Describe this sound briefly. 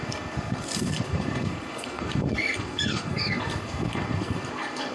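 Soft, irregular wet squelches and smacks of rice and tilapia curry being mixed by hand and eaten.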